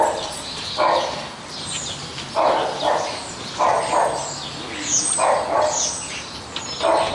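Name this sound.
dog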